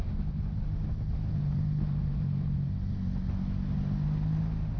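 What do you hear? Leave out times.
Small motorbike engine running steadily while riding in town traffic, over a constant low rumble.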